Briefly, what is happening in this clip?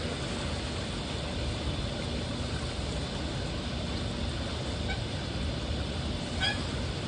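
Wind rumbling steadily on the microphone.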